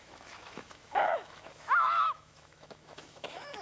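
Two short, loud, high-pitched vocal cries about a second apart, the first falling in pitch and the second wavering.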